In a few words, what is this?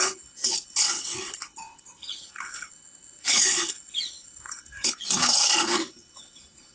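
ladle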